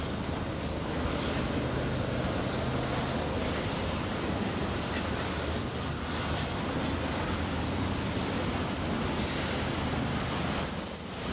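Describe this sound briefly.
Double-stack intermodal well cars of a BNSF freight train rolling past at speed, a steady rumble of steel wheels on rail.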